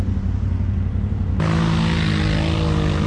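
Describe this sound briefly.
Quad (ATV) engines running under load through mud and water, with a steady engine note.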